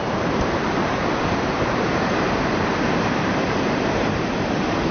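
Steady rush of ocean surf breaking on the beach, with wind on the microphone.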